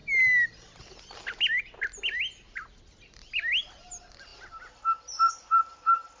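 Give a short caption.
Ferruginous pygmy-owl singing.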